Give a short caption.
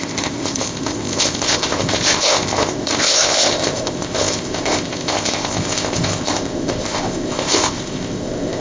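Packaging crinkling and tearing by hand in irregular bouts, separated by quieter pauses, as a model bus is unwrapped.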